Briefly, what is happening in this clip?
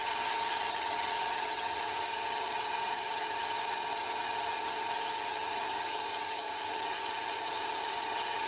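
Electric pressure washer running: a steady motor whine over the hiss of the water jet spraying a concrete wall.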